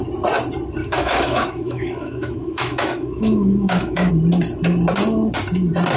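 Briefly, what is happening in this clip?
Irregular clicks, taps and clatter of small hard objects being handled, over a steady low hum.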